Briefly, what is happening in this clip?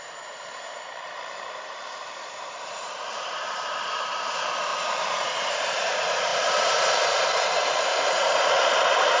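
Turbine engine and rotors of a roughly 1/5-scale Bell 412 model helicopter in flight: a steady high turbine whine over the rotor sound.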